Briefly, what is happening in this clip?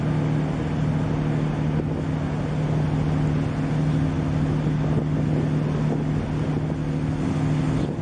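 Steady low drone of ship engines, mixed with wind buffeting the microphone.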